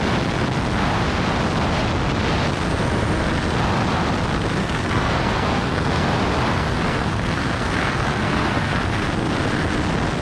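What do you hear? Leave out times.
Kawasaki Ninja ZX-10R's inline-four engine riding at speed, its note mostly buried under steady wind rushing over the microphone.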